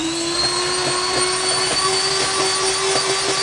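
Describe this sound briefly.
Electric hand mixer switched on.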